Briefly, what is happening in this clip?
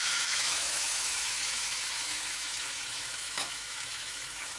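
Diced tomatoes sizzling loudly in hot oil with fried garlic as they are stirred in the pan.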